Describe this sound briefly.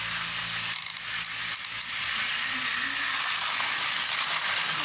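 Battery-powered Thomas & Friends toy trains running on plastic track: a steady whirring of their small geared motors with fine clicking of the wheels and couplings over the track.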